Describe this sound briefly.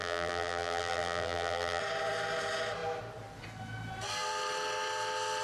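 Steam locomotive whistle sounding two long blasts, each a steady chord of several notes.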